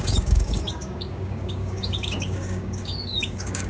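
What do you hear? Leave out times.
European goldfinches twittering, with many short, scattered high chirps over a steady low hum.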